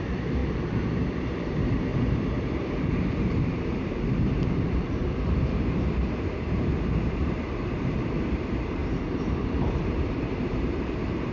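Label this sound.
subway train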